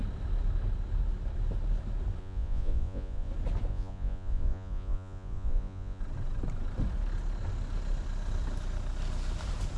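Dacia Duster driving slowly over a rough, rutted dirt lane: a steady low rumble of engine and tyres, with scattered short knocks from the suspension and body. Near the end comes a swishing of foliage brushing along the car's side.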